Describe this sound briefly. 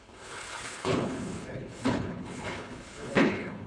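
A Hovair air-caster beam being slid across the floor and worked into place under a shop gondola shelving unit.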